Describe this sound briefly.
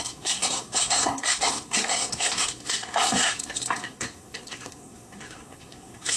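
Tin snips cutting thin sheet steel from a flattened tin can: rapid runs of sharp metallic snips and crinkles.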